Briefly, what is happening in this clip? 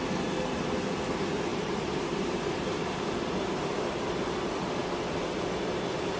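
Staple wire production line machinery running with a steady, even hum and a faint steady tone, with no separate strokes or strikes.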